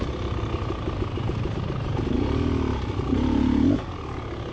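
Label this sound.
dirt bike engine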